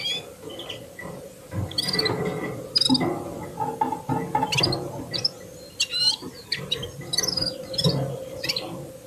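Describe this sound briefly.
Caged red-fronted serins singing: quick bursts of high chirps and short twittering trills, one after another.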